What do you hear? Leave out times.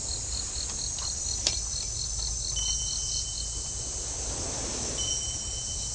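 Outdoor insect chorus.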